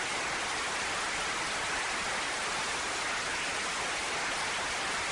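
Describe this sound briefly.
Loud, steady, dense applause.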